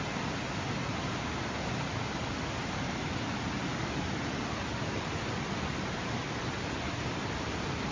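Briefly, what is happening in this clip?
River water rushing over a low concrete weir and churning in the rapids below: a steady, even rush that does not change.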